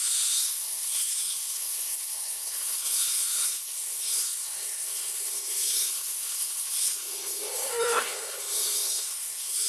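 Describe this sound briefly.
Angle grinder with a sanding disc grinding down one blade of a three-blade boat propeller, taking metal off the heaviest blade to balance it. A continuous grinding.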